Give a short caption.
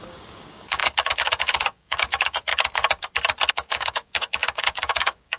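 Rapid keyboard typing.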